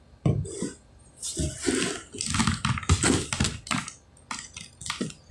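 Handling noise: a pan and its glass lid being turned over, shifted and set down on a cardboard box. It makes an irregular run of short clicks, knocks and rustles, starting about half a second in.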